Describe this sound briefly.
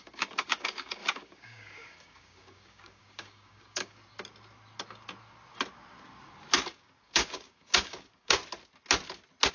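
Hard plastic clattering and knocking as a gray plastic housing is handled and broken apart. A quick run of light clicks comes early.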